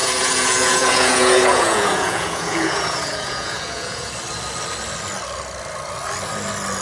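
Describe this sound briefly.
Motor of a Robbe radio-controlled catamaran racing boat running on the water, its pitch repeatedly climbing as the throttle opens and sinking as it eases off.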